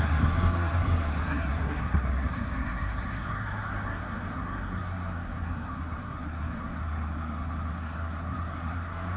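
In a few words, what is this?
motorcycle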